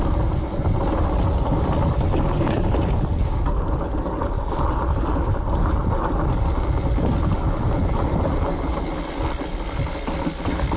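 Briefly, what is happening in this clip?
Wind rushing over the microphone, mixed with the fat tyres of a Foes Mutz fat bike rolling over slickrock sandstone.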